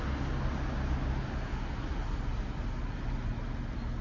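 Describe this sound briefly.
Road traffic going by on a city street: vehicle engines and tyre noise as a steady low rumble.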